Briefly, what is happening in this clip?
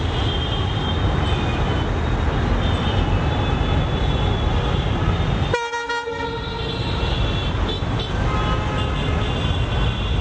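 Diesel locomotive approaching with a steady low engine rumble, sounding its horn repeatedly as it comes.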